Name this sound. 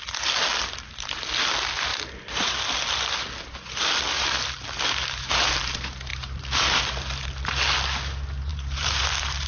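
footsteps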